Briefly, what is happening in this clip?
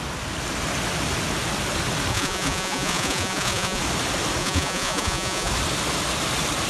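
Steady rushing noise of surf breaking on a cobble beach, with no single wave standing out.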